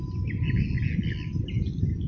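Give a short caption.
Birds chirping in a quick run of short calls over a steady low rumble of wind on the microphone.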